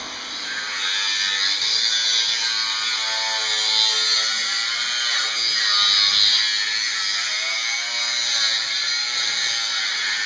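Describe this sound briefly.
Electric angle grinder cutting through rusted sheet-steel floor panel: a steady gritty grinding hiss over a motor whine whose pitch rises and falls as the wheel bites into the metal.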